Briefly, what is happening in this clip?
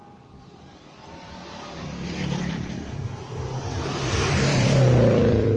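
A motor vehicle passing by on the road.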